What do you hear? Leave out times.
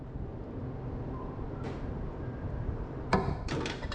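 Irregular sharp metal clinks and knocks of a hot dog vendor's utensils and cart lids being handled, a few of them ringing briefly.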